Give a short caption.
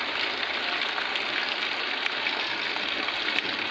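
Heavy downpour falling steadily onto standing water and wet mud, an even hiss of drops splashing into the puddles.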